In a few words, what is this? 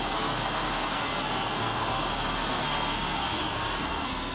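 train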